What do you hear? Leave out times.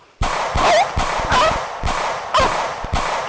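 A short high vocal cry.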